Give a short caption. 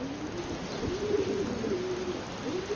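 Racing pigeons cooing.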